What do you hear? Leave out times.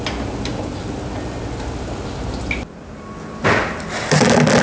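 Potato donuts deep-frying in hot oil in a wok: a low, steady sizzle.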